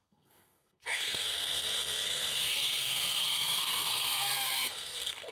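Angle grinder with a cutoff wheel cutting through an M8 stainless steel threaded stud held in a vise. It starts about half a second in, runs steadily with a shrill high edge for about four seconds, then winds down near the end as the cut is finished.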